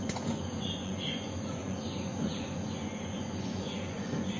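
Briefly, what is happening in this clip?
Scissors snipping paper in short, scattered cuts.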